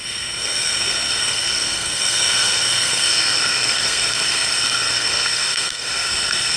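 Unlit butane gas hissing steadily from a backpacking stove burner with its canister valve opened. About five and a half seconds in there is one sharp click from the utility lighter being fired at the burner.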